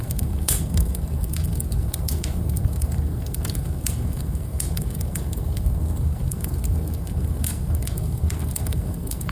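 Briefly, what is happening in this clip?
Wood fire burning in a fireplace: irregular sharp crackles and pops from the burning logs over a steady low rumble.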